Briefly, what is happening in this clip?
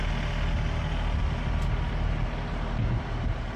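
A steady low engine hum that holds unchanged throughout.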